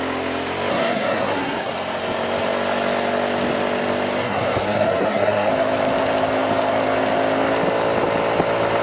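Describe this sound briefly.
Small motor scooter engine pulling away and running at speed.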